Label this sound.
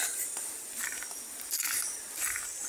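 footsteps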